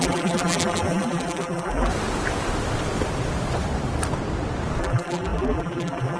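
Merced River water rushing steadily over a small cascade into a boulder-lined pool. A faint click about four seconds in.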